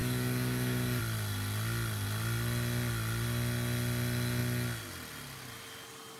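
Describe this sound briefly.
Lego single-cylinder vacuum engine running fast through a Lego four-speed Lenco transmission, a loud steady mechanical whir.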